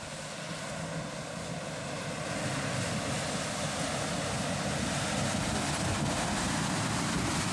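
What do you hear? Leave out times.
Land Rover 4x4 fording a river: water surging and splashing around the wheels and bow wave, with its engine running underneath, growing steadily louder as it comes closer.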